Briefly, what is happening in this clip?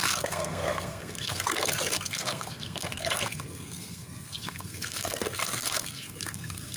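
Soaked charcoal chunks squeezed and crumbled by hand in a tub of water: sloshing, dribbling and splashing mixed with soft gritty crumbling.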